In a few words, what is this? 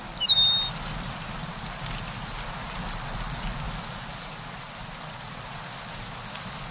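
songbird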